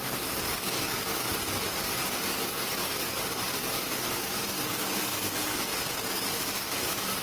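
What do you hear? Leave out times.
Steady whirring noise of a kitchen appliance running.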